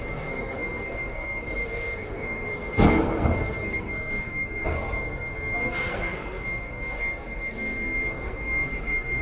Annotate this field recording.
Construction workers are arranged exhibition, Standing on the third floor hall museum, The museum exhibition is arranged, Binaural recording, Zoom H6+ Soundman OKM II